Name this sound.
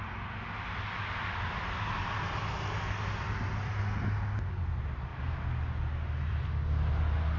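car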